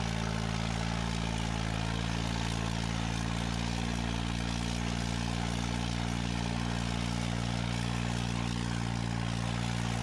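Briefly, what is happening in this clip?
New Holland 3630 tractor's three-cylinder diesel engine running hard at steady revs as it pulls an implement on a chain through soft ploughed soil. The note holds without rising or falling.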